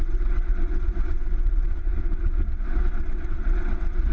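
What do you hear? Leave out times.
Van's RV-7's 200 hp Lycoming IO-360 four-cylinder engine running at low power on the ground, propeller turning, with a steady low rumble.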